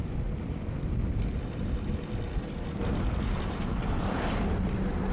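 Wind rushing over the microphone of a moving bike, with road rumble underneath; it grows louder for a couple of seconds near the end.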